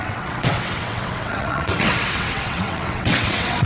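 Volleyballs being struck hard in a defensive digging drill: four sharp smacks, the loudest and heaviest near the end as the defender dives for the ball, echoing in a large indoor gym.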